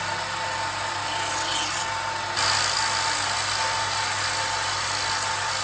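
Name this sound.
lathe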